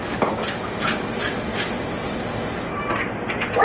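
A steady hiss with a few light clicks and taps of kitchen utensils being handled at the stove. A voice starts speaking right at the end.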